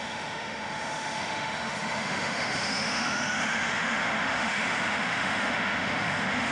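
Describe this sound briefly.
Airbus A321-231's two IAE V2500 turbofan engines spooling up.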